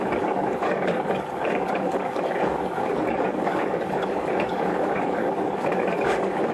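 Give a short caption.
Homemade coal-boiler feeder running, a steady mechanical grinding with a dense clatter of lumps of coarse coal being moved along.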